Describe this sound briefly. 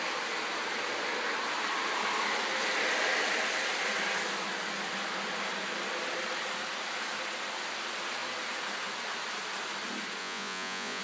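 O-scale Lionel model train running along its track.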